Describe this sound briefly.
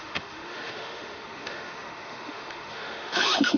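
Two-stroke single-cylinder engine of a Beta 300RR enduro motorcycle running at low throttle as the bike rolls along.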